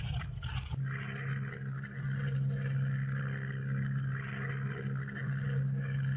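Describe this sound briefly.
Piston aircraft engines droning in old newsreel footage.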